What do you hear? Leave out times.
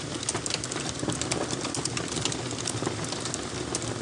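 Typing on a laptop keyboard: an uneven, continuous run of soft key clicks over a steady low background hum.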